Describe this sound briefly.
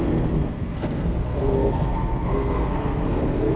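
Mazda MX-5 Miata's four-cylinder engine revving up and down again and again as the throttle is worked hard through an autocross course, heard from the open-top cockpit with wind rushing past.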